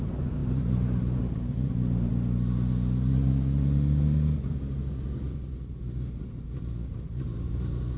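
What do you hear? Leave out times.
Suzuki GSX-S1000F's inline-four engine under way.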